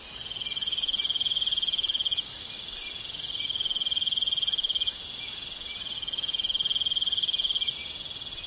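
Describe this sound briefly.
Insect chorus of crickets.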